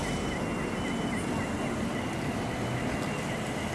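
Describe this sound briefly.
Steady outdoor background noise with a low rumble and a thin, high, evenly repeating warbling tone.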